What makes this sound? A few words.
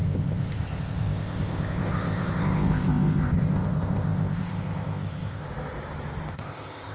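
car engine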